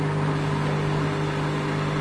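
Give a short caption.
Candy Grand'O Vita 7 kg washing machine spinning its wet load, the motor and drum giving a steady hum at an even pitch.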